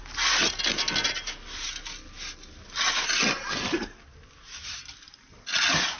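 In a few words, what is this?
scraping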